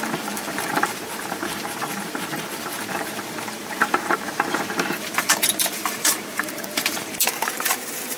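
Hand tap in a tap wrench cutting threads into mounting-stud holes in a steel blank: scattered small scratchy clicks, with a few sharper metallic clicks around the middle.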